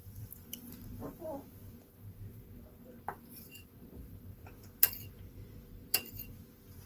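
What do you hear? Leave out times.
A metal spoon clinking a few times against a ceramic bowl of soup as it scoops, sharp separate clinks with quiet between.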